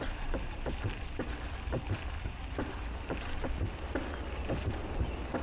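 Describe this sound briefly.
Baitcasting reel on a cast.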